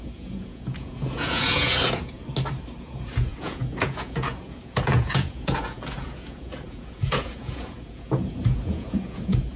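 Rotary cutter blade rolling through cotton fabric along an acrylic quilting ruler on a cutting mat, one scraping cut of about a second near the start. After it come scattered clicks and taps as the ruler and cut strips are shifted on the mat.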